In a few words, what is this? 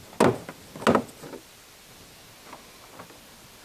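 plastic trim clips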